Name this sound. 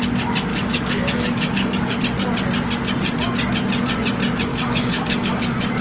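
robotic toy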